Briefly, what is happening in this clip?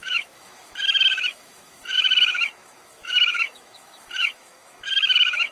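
Animal calls.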